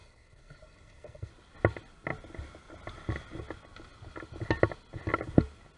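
Small waves lapping and slapping against the bank in irregular splashes, several close together in the second half.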